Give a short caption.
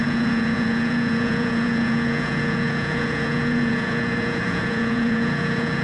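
Twin Seven Marine 557 supercharged V8 outboard engines running steadily at high speed, with water rushing and spraying past the hull.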